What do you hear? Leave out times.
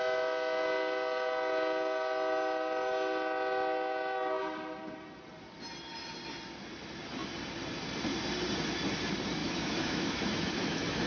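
BNSF diesel freight locomotive's multi-chime air horn sounding as the train approaches.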